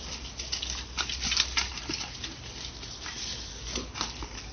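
Dry twigs and fallen stalks crackling and snapping irregularly as they are trodden and pushed through in brush, with two sharper snaps, one about one and a half seconds in and one just before four seconds.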